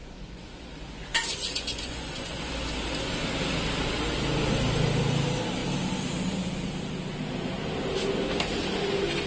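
Metal tool clinks from a T-handle socket wrench and bolts on a scooter's front fork: one sharp clank with a quick rattle about one and a half seconds in and a few lighter clinks near the end, over a steady rushing noise.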